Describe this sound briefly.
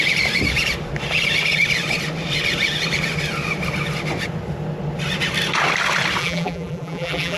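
Fishing reel cranked in spurts while reeling in a hooked fish on a bent rod, with water lapping at the boat.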